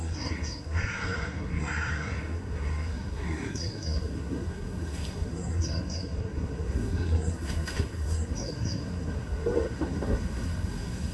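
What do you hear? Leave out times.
Domestic hens clucking briefly now and then, with short high chirps coming in twos and threes. A few sharp clicks, over a steady low hum.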